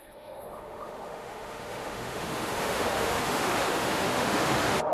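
Rushing river water: a steady hiss that fades in and grows louder over the first three seconds, then loses its high end suddenly near the end, leaving a duller rush.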